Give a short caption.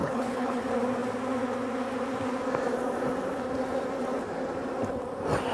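Honeybees buzzing in a steady, many-voiced hum around opened hives, with a few light knocks.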